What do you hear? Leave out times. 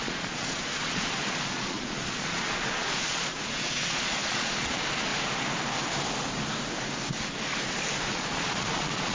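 A terry-cloth towel rubbing and squeezing wet hair close to the microphone: a soft rustling that swells and fades again and again.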